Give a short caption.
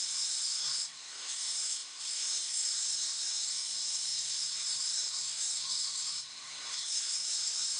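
Electric angle grinder grinding steel: a loud, steady, high grinding hiss of the spinning disc on metal, broken by a few short dips.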